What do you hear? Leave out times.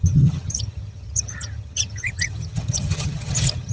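Pipit nestlings begging: many short, high chirps throughout.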